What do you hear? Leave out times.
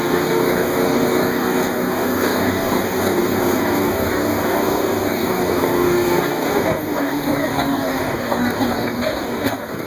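Crown Supercoach Series 2 school bus on the move, heard from inside the cabin: engine and drivetrain running.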